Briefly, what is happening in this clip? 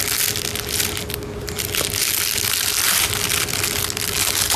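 Soft fabric baby book with a crinkly lining being grabbed and squeezed, crinkling in irregular bursts, over a faint steady hum.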